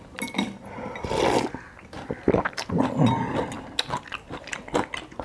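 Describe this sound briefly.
Slurping of noodles and hot soup from glass bowls, with metal spoons and forks clicking against the glass.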